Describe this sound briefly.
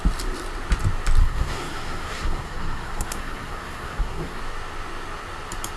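Typing on a computer keyboard: scattered, irregular keystrokes with short pauses between them.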